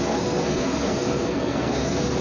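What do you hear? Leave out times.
Airbrush spraying paint: a steady hiss of air and paint over a constant motor hum. The high part of the hiss eases off briefly several times.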